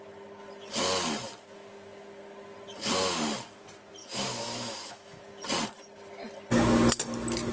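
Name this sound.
sewing machine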